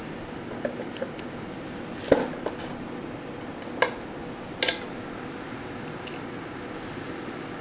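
Scattered sharp clicks and clacks of a metal screwdriver working furniture cam-lock fasteners in particle-board shelf panels, the loudest about two seconds in, over a steady low hum.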